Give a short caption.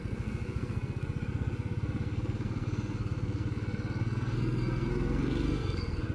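Motorcycle engine running while riding.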